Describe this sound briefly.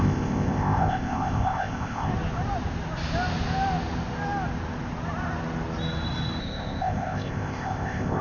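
Distant voices of players calling out across a field, over a steady low hum of road traffic with an engine droning.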